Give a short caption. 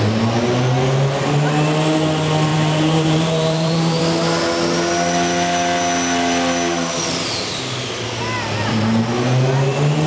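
Mazda Series IV RX-7's 13B twin-rotor rotary engine on a chassis dyno, revving up in a long climbing pull, dropping briefly in pitch.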